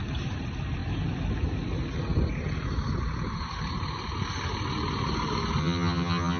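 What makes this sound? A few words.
fire engine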